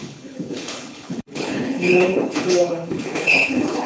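Mostly people talking in a room, the words not clear; the sound drops out sharply for a moment a little before halfway, and the talking is plainest in the second half.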